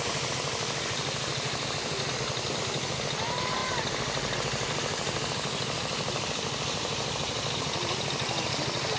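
A small engine running steadily at a constant speed, with a fast, even beat.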